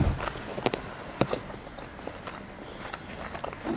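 Someone eating by hand: chewing, with a few sharp clicks and taps as naan is torn over a plate.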